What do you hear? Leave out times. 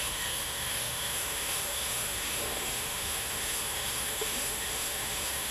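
Flawless battery-powered facial hair remover running steadily, an even small-motor whir with a high-pitched whine, as it is rubbed over the skin.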